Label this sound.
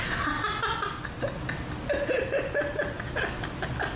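laughter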